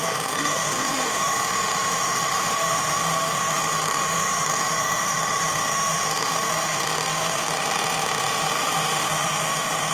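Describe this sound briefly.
Nitro RC buggy's O.S. Speed 3.5 cc glow engine running steadily at idle, its pitch wavering slightly.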